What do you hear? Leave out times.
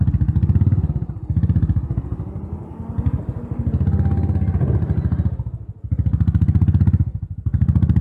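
Royal Enfield Bullet 500 single-cylinder engine running at low speed, the throttle opened and closed again and again as the bike picks its way over mud and rock.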